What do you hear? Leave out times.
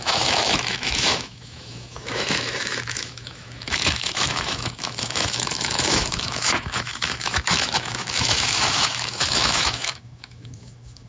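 Plastic zip-top bag crinkling in irregular bursts as it is handled and opened to take a piece of jewelry out.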